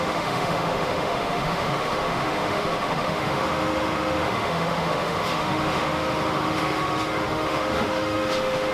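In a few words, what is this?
machinery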